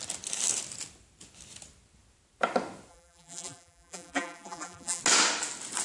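Plastic packaging crinkling and rustling in irregular bursts as kit parts are handled and set on a table, with the loudest, longest crinkle about five seconds in.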